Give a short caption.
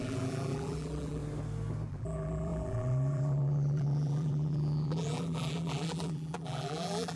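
Subaru WRX's turbocharged flat-four running through a straight side-exit exhaust, first cruising at steady revs.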